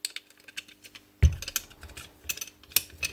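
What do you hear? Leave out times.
Irregular clicks, taps and rattles of metal and plastic gas staple gun parts being handled and fitted together during reassembly.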